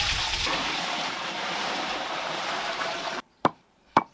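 Water poured from a bowl into a large aluminium cooking pot, a steady splashing that stops suddenly about three and a half seconds in. Then two sharp knocks about half a second apart from pounding in a small aluminium cup.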